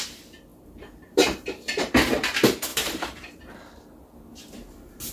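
Kitchen utensils knocking and clattering against a cooking pot, a cluster of sharp knocks between about one and three seconds in.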